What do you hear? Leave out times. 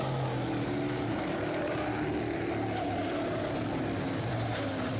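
Field of Sportsman modified race cars running at speed around a dirt oval: a steady drone of several engines at once, their pitches shifting slightly as the cars lap.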